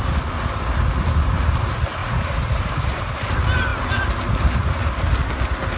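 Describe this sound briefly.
Footfalls of a small pack of runners on a rubberised running track, under a steady rumble of wind buffeting a moving microphone.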